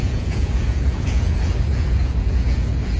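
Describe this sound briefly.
Freight train boxcars rolling past: a steady low rumble with occasional faint clicks of the wheels.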